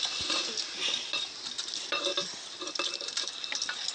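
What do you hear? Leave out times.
Food sizzling as it fries in a pan while it is stirred.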